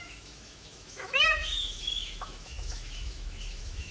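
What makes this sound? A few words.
parakeet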